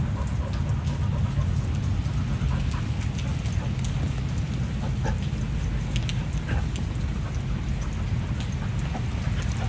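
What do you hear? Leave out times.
Steady rain falling outdoors, an even hiss of drops.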